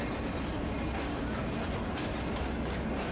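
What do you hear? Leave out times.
ZCU-20 diesel-electric locomotive moving slowly, its engine running with a steady low rumble. Scattered clicks and clanks come from the wheels and track.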